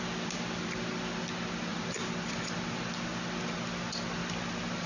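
A few faint, sharp clicks and snaps of shellfish being peeled and eaten by hand, the loudest about two seconds in, over a steady low hum.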